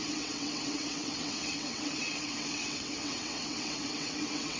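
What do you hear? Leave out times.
Horizontal band sawmill running steadily as its blade cuts lengthwise through a neem log on the moving carriage, a constant hum with a hiss over it.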